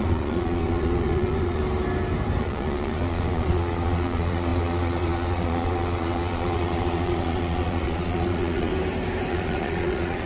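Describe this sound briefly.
Class 166 diesel multiple unit's underfloor diesel engines running steadily.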